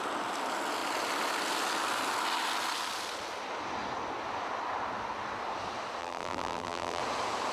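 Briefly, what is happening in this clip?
Steady rushing noise of road traffic and wind, shifting in tone a few times.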